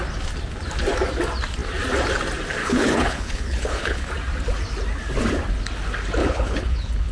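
Footsteps of a person walking on a concrete path, soft thumps about one a second, the loudest about two and a half seconds in, over a low steady rumble.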